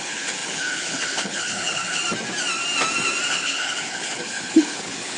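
Self-cleaning automatic litter box running its cleaning cycle: an electric motor whining steadily, its pitch wavering a little, with two short thumps near the end.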